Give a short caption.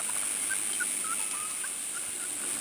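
Pembroke Welsh Corgi puppies whimpering and squeaking.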